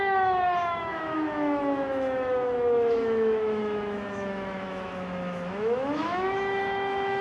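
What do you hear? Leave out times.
Ukrainian air raid siren wailing.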